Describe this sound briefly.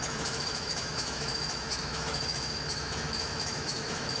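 QUAD electrodynamic shaker running a swept-sine vibration test on a spacecraft structural model: a steady, loud mechanical noise with a constant high whine.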